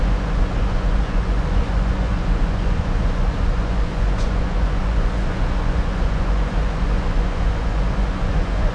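Diesel railcar's engine idling with a steady low rumble while the railcar stands at the platform.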